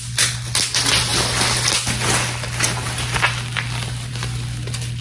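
Plastic bubble wrap being handled and squeezed: crinkling with a string of sharp pops and crackles, dense in the first half and sparser later.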